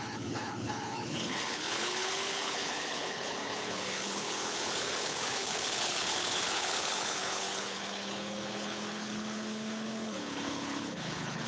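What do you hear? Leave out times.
Chevy Nova street car's engine running.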